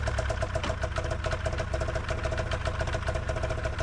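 Old snowmobile engine running steadily, having just fired up.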